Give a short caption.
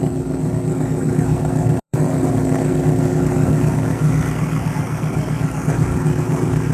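Steady mechanical hum of running rooftop refrigeration equipment, a condensing unit's compressor and fan.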